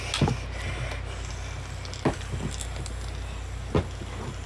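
A few short, sharp knocks at uneven intervals, over a steady low hum.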